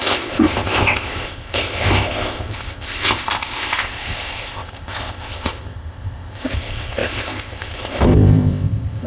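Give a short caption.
Clear plastic trash bags rustling and crinkling as they are handled and pushed aside inside a metal dumpster.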